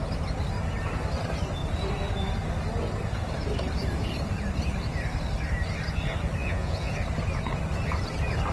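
A flock of swallows twittering: many quick, high chirps and short falling notes, over a steady low rumble.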